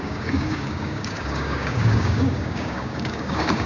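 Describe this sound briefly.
Log flume ride in motion: a steady rush of water and ride noise around the log boat, with a few short sharp knocks.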